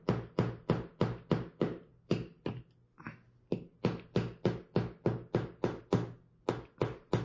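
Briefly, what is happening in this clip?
Small wooden-handled hammer tapping a bent length of aluminum wire down into a clay sculpture to anchor the arm.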